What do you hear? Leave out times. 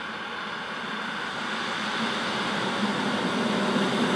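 ER9M electric multiple unit sounding a short, high horn blast.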